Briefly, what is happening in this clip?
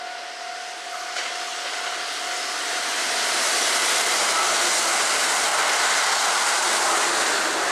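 Kintetsu limited express electric train passing at speed.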